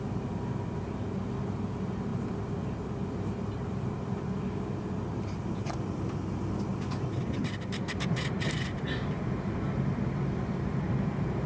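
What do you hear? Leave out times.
Interior running noise of a Class 350 Desiro electric multiple unit at speed.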